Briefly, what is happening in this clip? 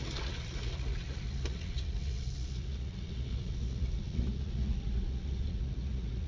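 Car engine running steadily while driving, with the low rumble of tyres on an unpaved dirt road heard from inside the cabin.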